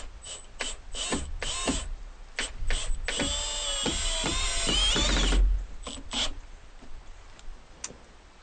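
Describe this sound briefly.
Cordless drill/driver driving wood screws into cedar fence boards.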